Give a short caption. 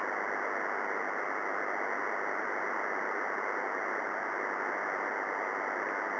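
Steady hiss of a 2 m band (144 MHz) radio receiver in upper-sideband mode, with no signal standing out above the noise: the aircraft-scatter reflection is too weak to decode. The noise dips briefly a few times.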